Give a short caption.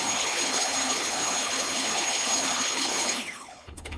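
Knocks and clicks of a wooden board and aluminium jig clamps being positioned and tightened on a table saw's sliding table.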